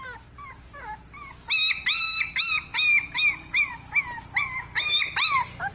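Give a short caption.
Puppy whimpering.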